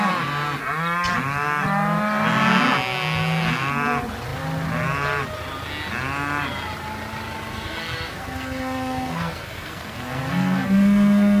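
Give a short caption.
A herd of cattle mooing continuously, many calls overlapping, as the cows are turned out to grass after winter housing.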